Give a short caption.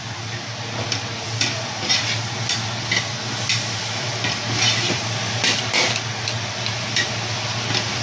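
Metal ladle scraping and knocking against a wok as squid and vegetables are stirred in a simmering, steaming sauce. The strokes are irregular, with a soft sizzle and a steady low hum underneath.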